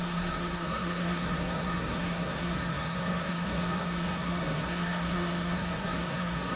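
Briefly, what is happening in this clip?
CNC vertical machining center chamfer milling Ti-6Al-4V titanium with a half-inch Duo-Lock chamfer mill at 3820 rpm under flood coolant: a steady hiss of coolant spray over a low hum and a few steady higher tones from the spindle and cut.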